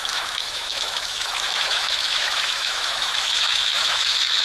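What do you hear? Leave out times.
Outdoor bush ambience.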